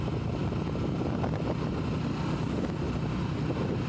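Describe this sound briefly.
The engine of the moving vehicle carrying the recorder runs steadily.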